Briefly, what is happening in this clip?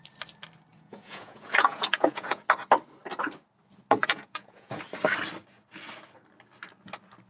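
Metallic jingling, clicking and clattering of keys and pistol gear being handled: keys on a lanyard and a 1911 pistol and magazines being moved about in a hard plastic gun case.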